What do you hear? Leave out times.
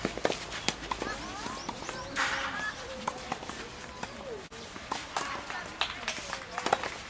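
Tennis balls being struck by rackets: a scattering of short, sharp pops and bounces, with voices calling in the background.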